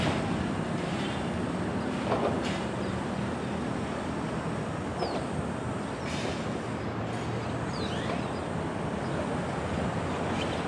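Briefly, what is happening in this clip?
A heavy KCS freight train rolling past, loaded with scrap and coke: a steady rumble of wheels on rail.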